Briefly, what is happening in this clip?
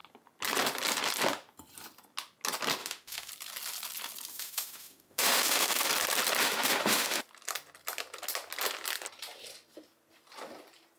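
Kitchen knife slicing red radishes on a wooden cutting board.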